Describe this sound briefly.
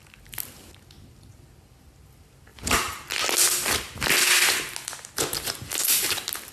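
Hands squeezing and stretching a large mass of glossy slime, giving sticky crackling and popping noises in bursts.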